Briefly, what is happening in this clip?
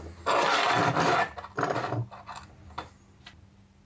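Small steel parts (a threaded rod with nuts and a screw) being handled and fitted together on a wooden workbench.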